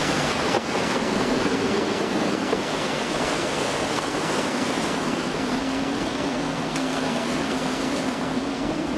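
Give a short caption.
Outboard boats running fast through an inlet: engine drone over the rush of wake spray and waves.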